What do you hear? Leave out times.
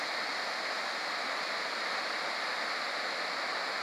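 Fast, swollen river water rushing and churning in white water through a fish pass and over rocks: a steady, loud rush with no breaks.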